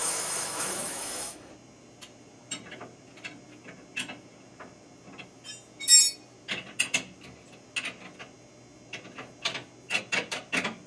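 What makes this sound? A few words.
cutting torch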